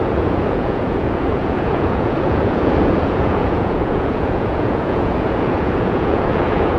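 Ocean surf: a steady, unbroken wash of breaking waves with no single distinct crash.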